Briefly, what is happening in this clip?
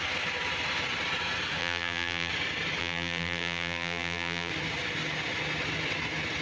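Vertical band sawmill running steadily, its blade ripping lengthwise through a mahogany log under the hum of the drive motor.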